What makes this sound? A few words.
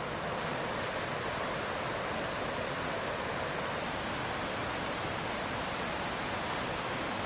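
waterfall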